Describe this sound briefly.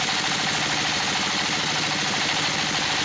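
Band sawmill running steadily, its blade cutting through a white siris (Albizia procera) log: a constant mechanical drone under a hiss.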